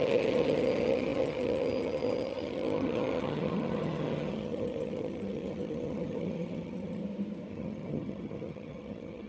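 LNER InterCity 225 train of Mark 4 coaches rolling slowly along the platform: a steady electric hum over the rumble of the coaches, fading steadily, with a second, lower hum for a few seconds midway.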